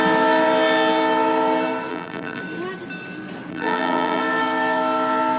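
Train air horn sounding two long blasts, a chord of several notes held steady. The first blast ends about two seconds in; the second starts nearly two seconds later and is still sounding at the end.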